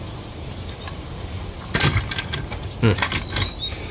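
Sharp plastic clicks and light knocks from a model locomotive being handled and set down on a wooden deck: one loud click about two seconds in, a quick cluster of clicks about a second later, and a click with a dull knock near the end.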